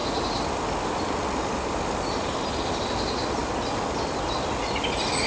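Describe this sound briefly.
Woodland ambience: a steady background hiss with songbirds singing faintly over it in short high trills and whistles.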